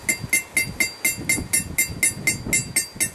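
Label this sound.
hammer on anvil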